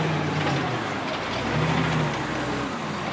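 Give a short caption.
Heavy logging machinery running: an engine revving up and down under load.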